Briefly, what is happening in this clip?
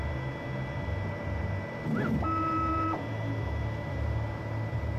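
Stepper motors of a Promega prototype 3D printer working through its multi-point infrared bed-leveling probe: a low, pulsing stepping buzz as the axes make short moves.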